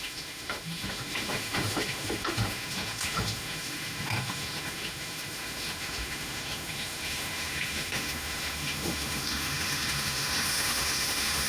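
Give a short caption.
Tap water running into a metal pan of rinsing rice.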